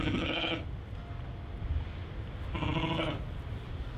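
Sheep bleating twice, two wavering calls about two and a half seconds apart, the first a little longer than the second.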